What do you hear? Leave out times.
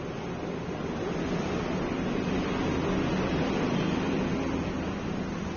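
Steady roar of road traffic.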